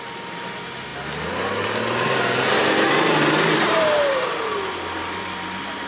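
Trial truck prototype's engine revving under load as it climbs a steep dirt mound. It grows louder to a peak about halfway through, then eases off with a falling whine as the truck passes by.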